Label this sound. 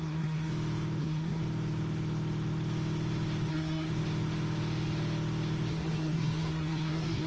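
car engine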